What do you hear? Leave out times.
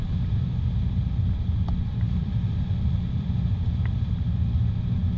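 Steady low rumble of a car driving along a paved highway, heard from inside the cabin: engine and tyre noise with a few faint ticks.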